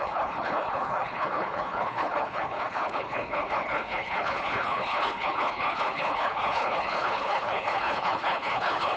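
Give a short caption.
Tinplate model trains running on metal track.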